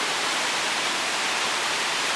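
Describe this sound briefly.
Steady, even hiss of outdoor background noise that holds at one level throughout, with no distinct events standing out.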